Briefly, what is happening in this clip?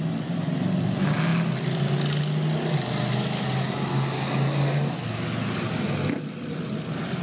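Monster truck's big engine revving and running as it climbs off a pile of crushed cars and drives away.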